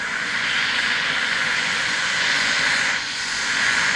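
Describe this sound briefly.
Airbus H135 (EC135 P2) helicopter's twin turboshaft engines starting up.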